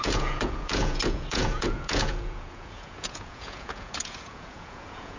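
Pliers and a screwdriver clicking and knocking against a steering wheel hub while working at a screw with a rounded-off head: a quick run of sharp taps and thunks with low thumps for about two and a half seconds, then a few scattered clicks.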